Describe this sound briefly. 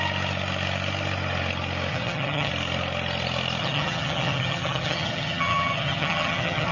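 A large vehicle's engine running steadily.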